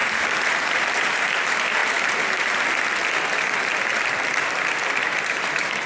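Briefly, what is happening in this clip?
Audience applauding steadily, a dense crackle of many hands clapping.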